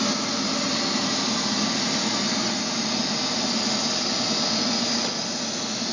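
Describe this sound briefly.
Neato XV Signature Pro robot vacuum running on a tile floor: a steady, even machine noise with a constant hum.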